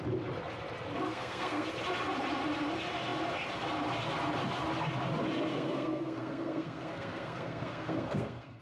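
Toilet flushing: a long, loud rush of water that fades away near the end.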